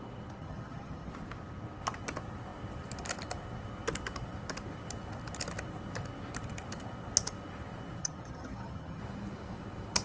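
Typing on a ThinkPad laptop keyboard: faint, irregular key clicks for about six seconds, starting about two seconds in, then one louder key press near the end.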